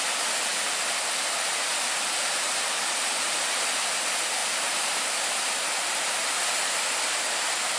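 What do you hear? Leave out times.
River in flood, its swollen water rushing through the arches of a stone bridge.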